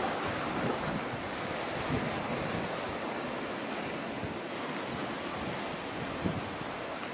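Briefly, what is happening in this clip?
Wind gusting on the microphone over the wash of sea waves. The hissing noise swells louder in several gusts, with low buffeting thumps now and then.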